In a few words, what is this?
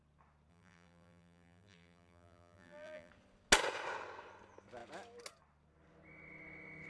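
shotgun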